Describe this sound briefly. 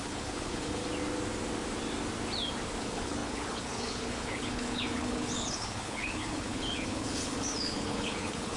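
Outdoor ambience: scattered short bird chirps and whistles over a steady low buzz.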